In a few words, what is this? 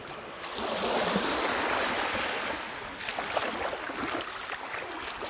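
sea waves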